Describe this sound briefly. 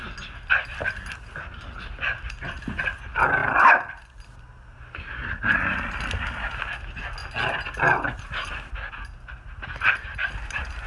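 Small dog playing rough, giving out a run of short growls, yips and barks.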